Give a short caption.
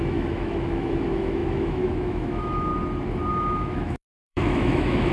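Crane diesel engine running steadily, with a constant hum over a low rumble.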